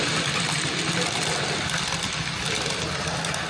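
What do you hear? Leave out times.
N gauge model train running past on the layout track: a steady whir of the locomotive's small motor with the rumble of wheels on rail.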